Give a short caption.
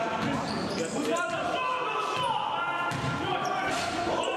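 Live basketball game play in a gym: a ball bouncing on the hardwood court, with players' voices calling out throughout.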